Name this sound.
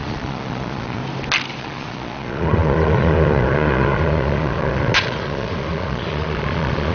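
baseball bat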